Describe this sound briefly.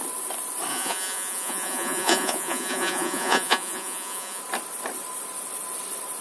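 Hand-cranked plastic ball winder turning as hand-spun wool yarn is wound onto it: a quiet mechanical whirr with a few sharp clicks.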